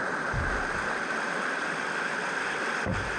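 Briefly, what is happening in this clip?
Steady rushing of river rapids on a river running high, with a few short knocks and thumps.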